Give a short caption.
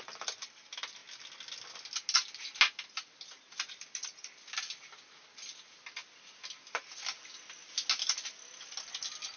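Irregular clicks, taps and scrapes of a 4-foot LED shop light fixture and its screws being handled and fastened to a ceiling box.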